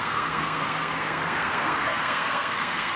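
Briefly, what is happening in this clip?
Steady road-traffic noise, with cars passing close by.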